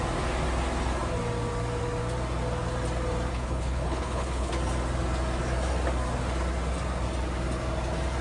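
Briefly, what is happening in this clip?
Sherp N 1200 all-terrain vehicle's diesel engine running steadily under way, heard from inside the cab as a loud low drone.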